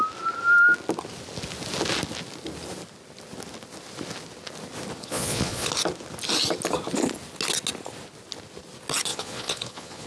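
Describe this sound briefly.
Spoons clinking and scraping in small containers, with chewing.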